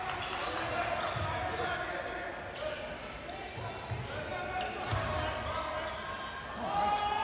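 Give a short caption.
Basketball being dribbled on a hardwood gym floor, a run of low thumps, under players' and spectators' voices echoing in a large gym.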